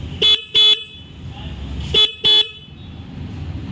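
Royal Enfield Super Meteor 650's single electric horn sounded in two double toots: two short beeps about a third of a second apart, then another pair about a second and a half later.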